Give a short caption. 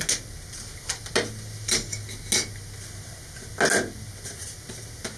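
A few light clicks and knocks from cardboard model-rocket body tubes being handled, tapping against each other and set down on a cutting mat.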